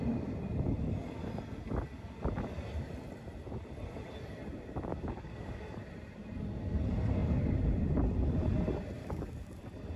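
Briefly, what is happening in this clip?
A train passing close by: a loud, dense rumble with scattered knocks, swelling and easing.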